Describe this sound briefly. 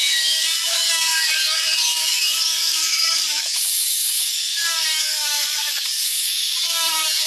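Handheld electric sheet metal shear.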